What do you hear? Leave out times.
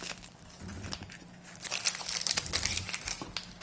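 Thin plastic wrappers of mozzarella string cheese sticks crinkling and tearing softly as they are peeled open, in faint, scattered rustles.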